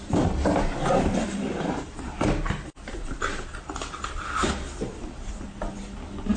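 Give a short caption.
Handling noise of a metal tin box and its cardboard packaging: rubbing and scraping with several knocks.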